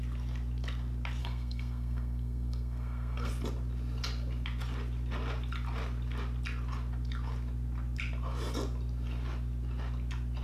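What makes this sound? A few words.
chewing cereal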